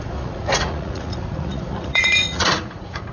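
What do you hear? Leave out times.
Steel safety-chain hooks and clips on a tow bar clinking and rattling as they are unhooked from a vehicle's base plate.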